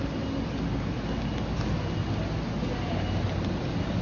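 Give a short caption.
Buses idling and moving in a bus interchange: a steady, even low rumble.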